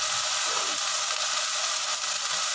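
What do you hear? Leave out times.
Meat sizzling in a saucepan: a steady hiss with scattered small pops and crackles.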